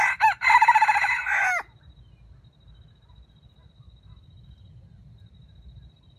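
Red junglefowl rooster crowing once: a shrill crow of under two seconds, briefly broken near its start and ending on a falling note.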